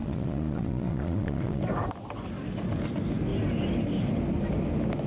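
Airliner cabin noise on the ground: a steady low rumble and hum of the jet engines heard from inside the cabin. It dips suddenly a little before halfway, then builds back up.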